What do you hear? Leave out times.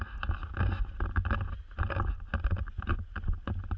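Rhythmic thuds of a runner's footsteps on a dirt forest trail, jolting a body-worn action camera, over a steady low rumble on the microphone.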